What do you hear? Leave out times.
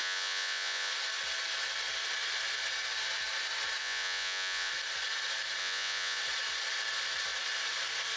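Electric blender running steadily at full speed, blending cucumber, celery, herbs and a little water into a green smoothie.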